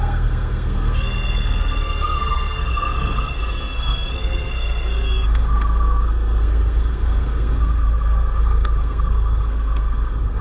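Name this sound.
light aircraft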